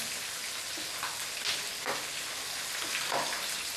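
Kitchen knife chopping through napa cabbage onto a wooden cutting board: a few sharp knocks, about one and a half, two and three and a quarter seconds in, over a steady hiss.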